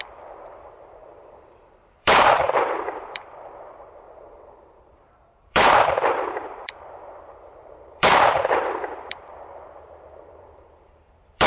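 Shadow Systems MR920 Combat 9mm pistol firing four slow, aimed single shots about three seconds apart, each ringing out and fading over a second or so. A faint short tick follows each shot about a second later.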